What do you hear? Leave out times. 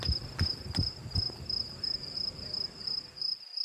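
Crickets chirping in a steady run of high pulses.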